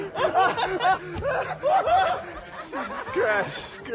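A man laughing hard and long, a string of loud ha-ha bursts that rise and fall in pitch.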